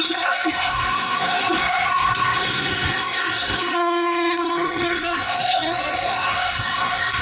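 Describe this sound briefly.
A motor running with a steady pitched hum whose pitch wavers slowly up and down, with light clicks and knocks now and then.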